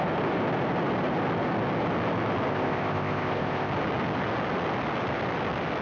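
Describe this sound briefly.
Falcon 9 rocket's nine Merlin 1D first-stage engines firing at liftoff as the rocket climbs off the pad.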